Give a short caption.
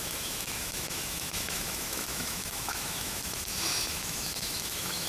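Campfire crackling.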